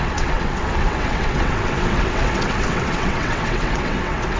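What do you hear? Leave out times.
Steady rain falling on a gravel yard and stone patio slabs, many small drop ticks close together, with a low wind rumble on the microphone underneath.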